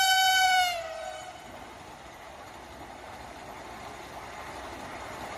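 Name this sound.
train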